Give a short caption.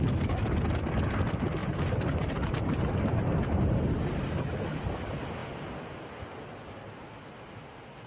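Wind rushing over the onboard microphone as a Mack Rides water coaster boat runs down its drop.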